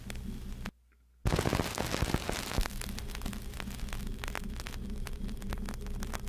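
Vinyl LP surface noise in the gap between two tracks: crackle and scattered clicks and pops over a low steady hum. A brief dropout to silence comes just over half a second in, followed by a cluster of louder pops.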